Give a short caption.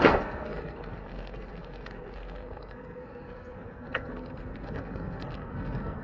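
Wind buffeting the microphone and rolling noise from a bicycle being ridden over pavement.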